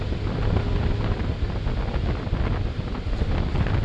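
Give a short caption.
Wind rushing over the microphone of a moving motorcycle, steady throughout, with the motorcycle's engine running underneath.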